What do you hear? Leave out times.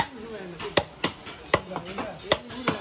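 Heavy butcher's cleaver chopping into a beef leg on a chopping block.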